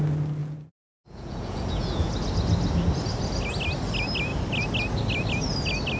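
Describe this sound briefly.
Woodland ambience with several small birds singing: rows of short, quick chirps and a buzzy trill.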